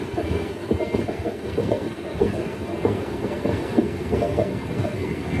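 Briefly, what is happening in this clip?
A moving Indian passenger train, heard from beside an open coach door: its wheels clatter and rumble steadily over the rails and points.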